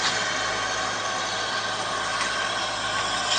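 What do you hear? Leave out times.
GWR 2-8-0 tank steam locomotive 4277 drawing into the station with its coaches: a loud rumble of engine and wheels on the rails, full of clicks and clanks, that eases as the train slows.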